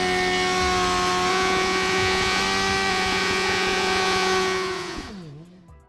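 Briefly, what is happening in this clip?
Sport bike engine held at steady high revs during a burnout, the rear tyre spinning on the pavement with a hiss.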